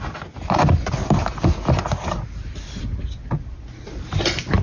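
Plastic door sill trim on a Lexus RX being handled and pressed by hand: a cluster of plastic clicks and knocks about a second in, a few lighter taps after, and another cluster near the end.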